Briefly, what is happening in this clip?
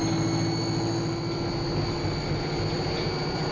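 Alexander Dennis Enviro 200 single-deck bus heard from inside the saloon while under way: a steady diesel engine note with a loud, high-pitched turbo whine.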